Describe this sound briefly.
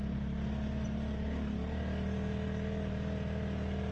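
Off-road 4x4's engine running steadily as it drives slowly over a dirt track, heard from inside the vehicle.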